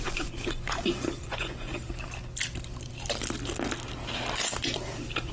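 Close-miked biting and chewing of a seasoned corn on the cob: scattered short mouth clicks, with the loudest bite about four and a half seconds in.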